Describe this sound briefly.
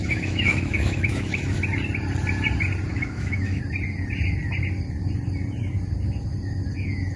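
Small birds chirping repeatedly in short, high calls, some sliding down in pitch, over a low steady background hum.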